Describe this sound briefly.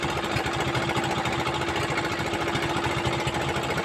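The engine of a motorized outrigger fishing boat (bangka) running steadily under way.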